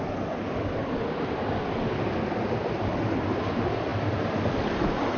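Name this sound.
stream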